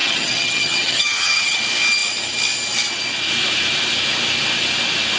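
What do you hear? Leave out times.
Homemade table saw running with a steady whine. Three stretches of louder hiss come as the blade cuts wood through the crosscut sled.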